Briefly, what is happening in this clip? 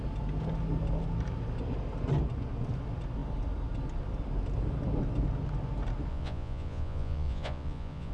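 A car driving on a wet, slushy road, heard from inside the cabin: steady engine and tyre rumble, with a low engine hum that swells and fades. A few sharp knocks stand out.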